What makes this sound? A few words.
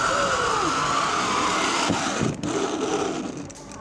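zip line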